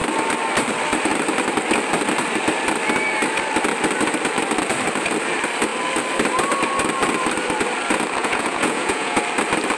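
Aerial fireworks display: a rapid, unbroken volley of bangs and crackling from many shells bursting at once.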